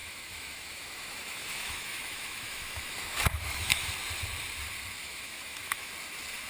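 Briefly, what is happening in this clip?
Churning whitewater rushing around a kayak running a class IV rapid.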